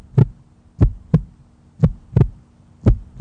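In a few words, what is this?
crickets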